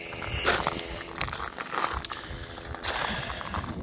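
Footsteps crunching on cooled, cracked lava rock, a step roughly every three-quarters of a second, over wind rumbling on the microphone.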